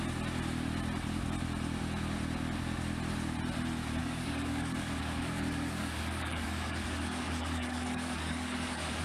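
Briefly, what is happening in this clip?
Yamaha YZF1000R Thunderace's inline-four engine idling steadily through a Yoshimura RS-3 exhaust silencer.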